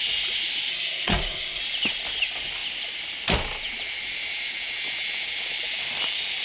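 Sharp knocks, like blows on wood, the two loudest about two seconds apart with a couple of fainter ones between, over a steady high-pitched background drone.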